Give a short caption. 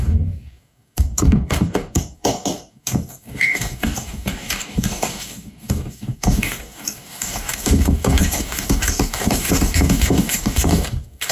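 A metal spoon beating eggs and sugar in a stainless steel mixing bowl: fast clicking and scraping against the metal, in several stretches broken by sudden silences.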